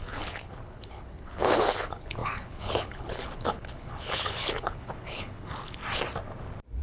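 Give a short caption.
Close-miked eating by hand.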